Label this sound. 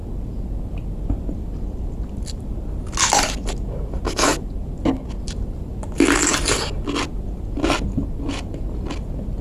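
chewing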